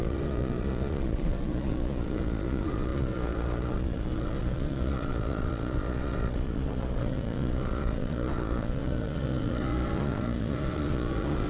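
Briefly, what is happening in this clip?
Yamaha R15 V4's 155 cc single-cylinder engine running steadily at high revs at highway speed, under heavy wind rush.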